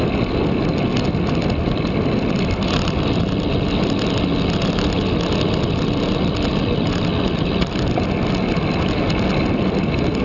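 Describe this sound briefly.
Steady wind noise buffeting the microphone of a camera mounted on a road bike riding at speed.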